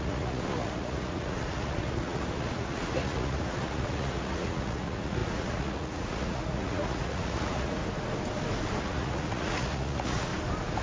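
Wind buffeting the microphone, a steady rushing noise heaviest in the low rumble, over the wash of choppy open water.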